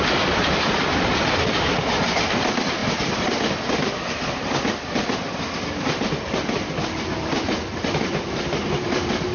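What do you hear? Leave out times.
209-series electric commuter train running in close by, its steel wheels clacking over rail joints and points in an irregular run of sharp clicks over a steady rolling rumble.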